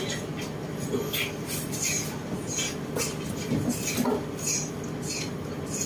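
Pig-tailed macaque moving about on a bed: faint scattered rustles and clicks, with a couple of soft knocks about three and a half seconds in, over a low steady room hum.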